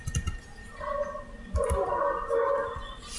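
Computer mouse clicking several times at irregular intervals, with a fainter muffled sound in the middle.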